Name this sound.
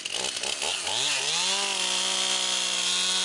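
chainsaw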